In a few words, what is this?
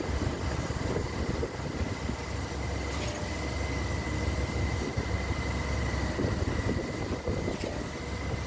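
concrete pump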